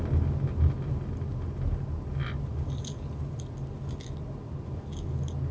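A car driving, heard from inside the cabin: a steady low rumble of engine and tyres, with a few faint light clicks scattered through it.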